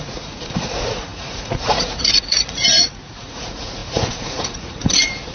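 Metal wrenches clinking against each other and the car's underbody while the parking-brake cable is being tightened: a cluster of short clinks about two to three seconds in, and another clink near the end.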